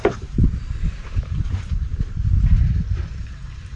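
Handling noise: a low rumble with irregular soft knocks as a canvas instrument cover is pulled back and the camera is moved.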